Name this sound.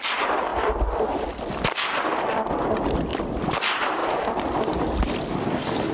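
shotgun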